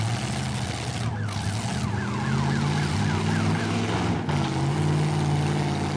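V8 demolition-derby car engines running and revving under load as the cars manoeuvre and ram. A high sweeping tone repeats about four times a second for a couple of seconds midway, and about two-thirds of the way through the engine note drops and changes.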